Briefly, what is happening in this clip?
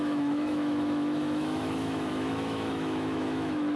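Turbocharged BMW E30 drift car heard from inside the cockpit while drifting.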